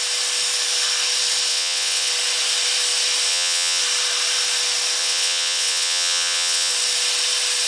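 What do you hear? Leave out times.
Handheld heat gun blowing hot air onto a circuit board: a steady airy hiss with a constant hum from its fan, heating the solder that holds an old micro-USB charger port.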